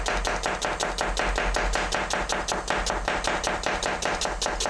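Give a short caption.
Kitchen knife slicing an onion on a plastic cutting board.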